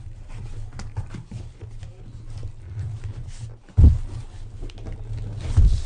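A cardboard shipping case full of trading-card hobby boxes being handled, lifted and set down on a table: cardboard scraping and rustling over a low rumble, with two heavy thumps about three and a half and five and a half seconds in.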